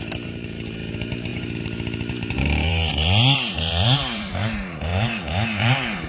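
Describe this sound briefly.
Ported Husqvarna 395XP chainsaw cutting into the base of a big tree trunk, its engine pitch dipping and recovering again and again under load.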